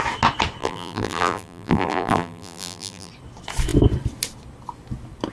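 Trading cards and their plastic top loaders and sleeves being handled by hand: soft rustles broken by a few sharp clicks.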